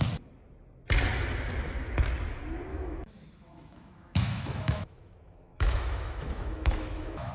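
Volleyballs being struck and bouncing in a gym: a series of sharp smacks of the ball off hands, forearms and the court floor, several seconds apart, in short loud stretches with quieter gaps between them.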